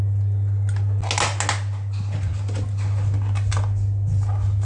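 Plastic takeaway containers being handled: a fork scraping as it stirs chia pudding, then lids pressed on, giving a few short scrapes and clicks over a steady low hum.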